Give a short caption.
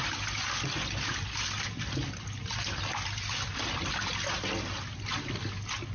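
Tap water running into a steel bowl of red amaranth greens in a stainless steel sink, with hands swishing and lifting the leaves: a steady trickle broken by many short splashes.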